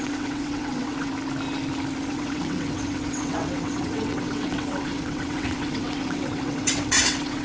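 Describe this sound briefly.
Thick curry gravy simmering and bubbling in a kadai on a gas burner, over a steady low hum.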